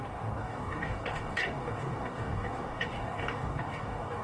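A few light metallic clicks and ticks as motorcycle fork and triple-clamp parts are handled by hand, the sharpest about one and a half seconds in.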